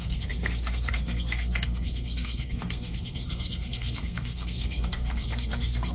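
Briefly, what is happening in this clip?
A thin cell cleaning brush scrubbing up and down inside the glass sample tube of an oil content meter's measuring cell: a quick, steady, scratchy rubbing, over a low steady hum.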